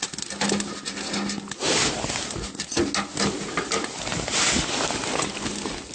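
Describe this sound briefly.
Kindling fire crackling in a small Winnerwell wood stove, with scattered clicks and knocks of split sticks being handled and pushed in through the stove door.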